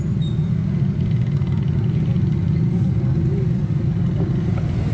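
Steady low rumble of road traffic and vehicle engines.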